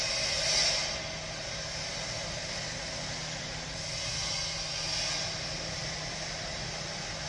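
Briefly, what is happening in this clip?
Steady industrial machinery din in a shipyard workshop: a broad, even hiss over a low hum.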